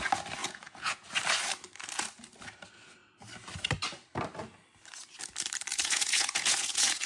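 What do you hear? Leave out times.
Cardboard Prizm basketball blaster box being opened and its foil trading-card packs crinkling and tearing open, in irregular rustling bursts with short pauses.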